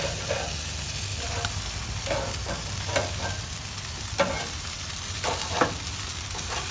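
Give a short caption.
Tandoori-marinated chicken pieces sizzling steadily on a gas grill's grates, with a few sharp clicks of metal tongs against the grate as the pieces are turned.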